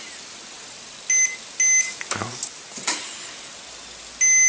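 Multimeter continuity tester beeping as its probe touches the contacts of a freshly crimped ribbon-cable connector: two short beeps about one and a half seconds in, a soft tap, then a longer beep near the end, each confirming that the connection is good.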